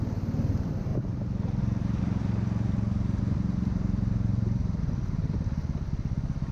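Longboat outboard motor running steadily under load while pushing upriver, its note shifting about a second in and easing a little past the middle. River water rushes under the hull.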